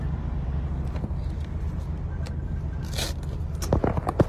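A steady low vehicle rumble, heard from inside the vehicle, with a short hiss about three seconds in and a quick run of knocks and clatter near the end.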